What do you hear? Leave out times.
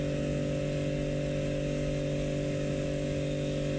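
A machine running steadily, a continuous even hum that holds one pitch without change.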